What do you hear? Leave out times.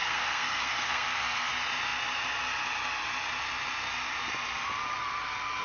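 Engines running as a homemade machine is unloaded down the tilted flatbed of a ZIL-5301 tow truck, with a faint steady whine over the running.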